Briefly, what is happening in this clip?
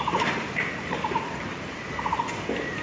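Background animal calls.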